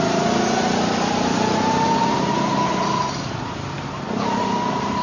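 A small engine running, its pitch rising slowly for about three seconds and then holding steady.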